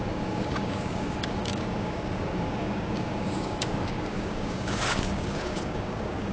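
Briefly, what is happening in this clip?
Steady background hum of room noise, with faint rustles and light clicks from hands tying fabric ribbons on a wooden doll crib.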